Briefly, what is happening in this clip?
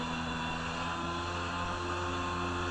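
Kawasaki JS440 stand-up jet ski's two-stroke twin engine running under way.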